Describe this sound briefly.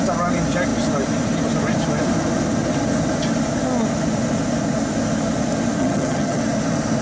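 Steady hum of a car idling, heard from inside the cabin, with faint low voices.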